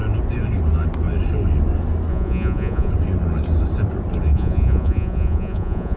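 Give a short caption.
Inside a car at motorway speed: steady deep tyre and road rumble.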